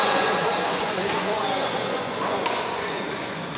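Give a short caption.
Handball game in an echoing indoor hall: sharp smacks of the rubber ball off gloved hands and the wall, short high squeaks of sneakers on the court floor, and indistinct voices of the players.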